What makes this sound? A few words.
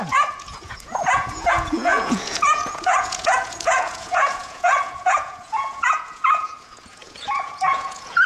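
puppy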